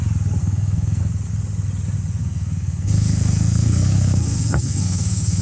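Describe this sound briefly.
Kawasaki W800's air-cooled parallel-twin engine running steadily as the motorcycle is ridden, heard from on the bike.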